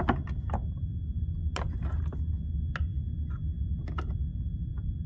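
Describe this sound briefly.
Scattered sharp clicks and light rattling of wires, connectors and plastic as the self-propelled drive circuit board and its wiring are handled and pulled out of the mower's housing.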